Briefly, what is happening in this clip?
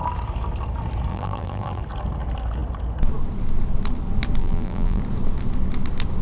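Liquid poured from a metal billy can into a mug in a thin trickle.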